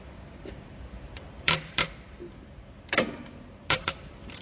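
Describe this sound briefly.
Socket ratchet wrench clicking in short, irregular bursts as it turns a bolt, with a few metallic tool clinks; some clicks come in quick pairs.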